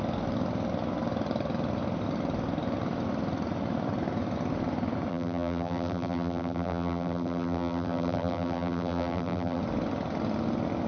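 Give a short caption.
Engines of several motorized outrigger fishing boats running steadily as the boats move through the surf.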